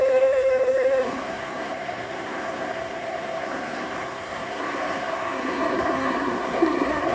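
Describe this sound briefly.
Mini metal lathe running under power, its motor and gears giving a steady mechanical whir.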